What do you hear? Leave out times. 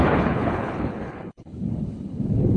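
Thunder-like noise.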